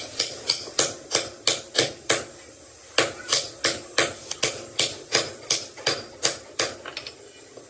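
A hand hammer striking metal repeatedly, about three sharp blows a second, with a short pause after the first eight and the blows stopping about a second before the end.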